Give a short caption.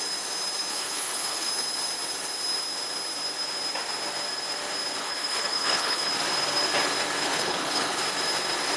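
Vial washing and drying machine running.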